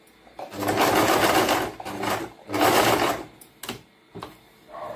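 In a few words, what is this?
sewing machine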